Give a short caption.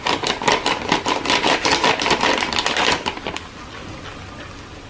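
A white plastic spoon stirring white henna powder into a soap and hydrogen peroxide mix in a plastic bowl.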